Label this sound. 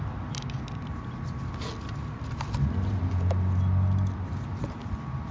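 clamps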